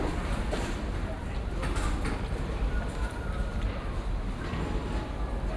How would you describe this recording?
Walk from the Rathaus to the record shop, afternoon, the restaurants and bars prepare for the party at the evening, cars, no busses.